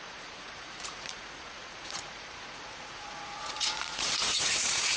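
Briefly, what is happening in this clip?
Hand work on a truck's front axle: rattling and clinking of metal tools and parts in several spells, with a short quiet pause.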